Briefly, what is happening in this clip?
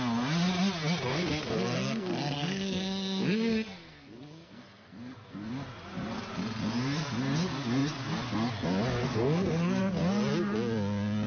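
Several dirt bike engines revving up and down as riders come through one after another, with the throttle rising and falling repeatedly.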